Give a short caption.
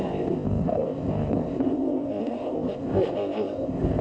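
Dirt bike engine revving hard, its pitch climbing and dropping again and again as the rider opens and closes the throttle and shifts through the gears on a motocross track. It is picked up close by a helmet-mounted camera.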